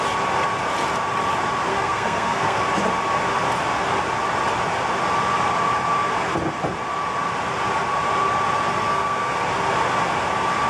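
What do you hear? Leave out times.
Steady whir of running server-rack equipment cooling fans, with a constant high-pitched whine over the noise. A few faint knocks come from handling the battery pack.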